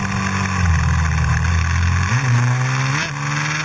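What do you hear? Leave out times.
Honda CRF450X's single-cylinder four-stroke engine under way. Its pitch rises as it accelerates and drops as it eases off, again and again.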